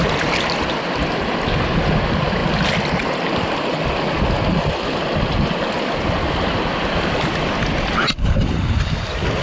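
Wind buffeting the microphone over the steady rush of a trout stream, with gusty low rumble. A sharp click about three-quarters of the way through, after which the sound changes abruptly.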